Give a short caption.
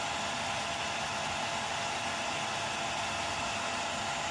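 CNC router spindle spinning up with a rising whine, running steadily at speed while the bit plunges a small hole into the MDF spoilboard.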